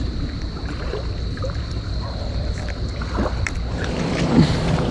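Steady low noise of water lapping, with a sharp click about three seconds in and a short knock about a second later.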